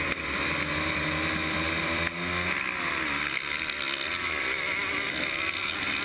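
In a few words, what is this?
motorcycle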